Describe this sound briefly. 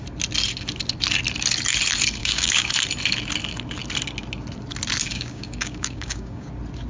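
A ring of metal keys jangling and clinking in the hand in irregular bursts with short pauses.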